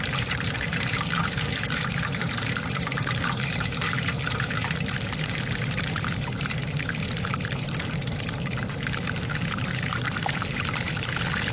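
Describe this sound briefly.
Chicken wings deep-frying in hot oil.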